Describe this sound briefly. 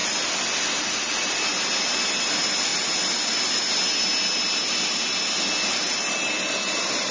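Micro turbojet engine spinning with a steady rush of air and a thin high-pitched turbine whine.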